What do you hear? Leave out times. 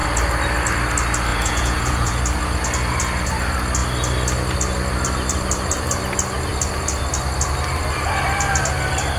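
Roosters crowing several times.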